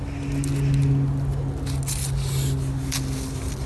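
Cord being pulled tight around wooden poles as a lashing is cinched, with faint rubbing and a few light clicks. A steady low hum runs underneath throughout.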